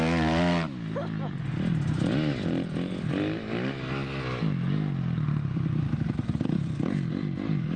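Honda dirt bike engine held at high revs for about a second, then dropping, followed by the throttle being blipped so that the revs rise and fall over and over.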